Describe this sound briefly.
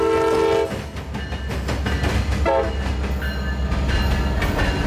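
Diesel locomotive's multi-chime air horn sounding as a CSX freight train approaches.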